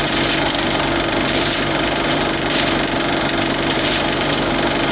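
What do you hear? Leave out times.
Film projector running.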